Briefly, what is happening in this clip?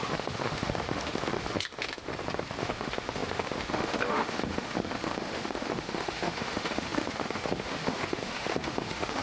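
Heavy rain falling steadily on the tent canvas overhead, a dense even drumming of drops.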